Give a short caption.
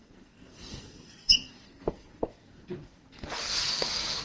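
Whiteboard marker squeaking and scraping across the board as lines and letters are drawn, in two longer strokes. Before them come a few light taps of the marker tip.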